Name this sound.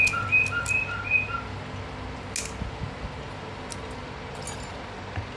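chirping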